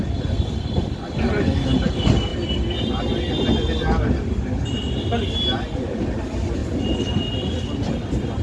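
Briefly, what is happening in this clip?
Passenger train running, heard from inside the coach: a steady rumble of wheels on rail with short knocks over the rail joints and points.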